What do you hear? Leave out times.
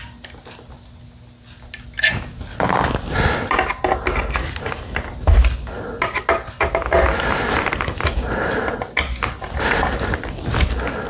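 Irregular clicks, scrapes and knocks of hands and tools working at an electric guitar's neck and headstock.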